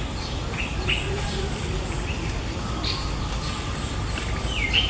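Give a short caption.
Birds chirping sporadically in short high calls.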